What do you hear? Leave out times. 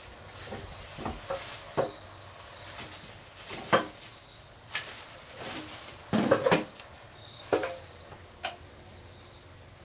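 Varnish being mixed in a cut-open plastic jug.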